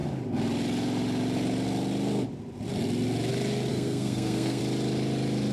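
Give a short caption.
Lifted mud truck engines running hard at high revs, the pitch sagging and climbing again several times as the trucks churn through mud, with a few abrupt breaks in the sound.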